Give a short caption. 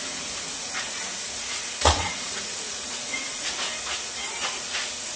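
Hand tools clinking and knocking on metal.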